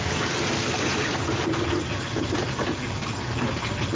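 Paper and cardboard packaging being handled and unwrapped. A burst of crinkling in the first second is followed by light scrapes and taps as the box is pulled free.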